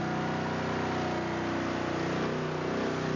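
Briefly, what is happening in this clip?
Early-1950s Chevrolet sedan doing a burnout: its engine is held at high revs with the rear tyres spinning, and the revs waver up and down.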